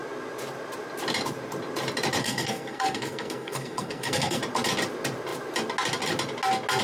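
Wooden spatula stirring sliced onions in a frying pan: irregular scraping and tapping against the pan, starting about half a second in and getting busier.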